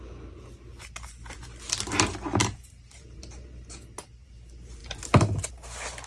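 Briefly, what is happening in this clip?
Paper and envelopes rustling and crinkling as a yarn-tied stack of handmade envelopes is untied and handled.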